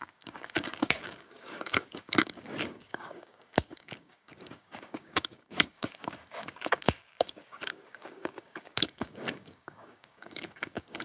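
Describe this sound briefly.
Close-miked chewing with many crisp crunches and crackles, a person eating crunchy chocolate snacks and chocolate pudding, with the occasional scrape of a plastic fork scooping pudding from its plastic cup.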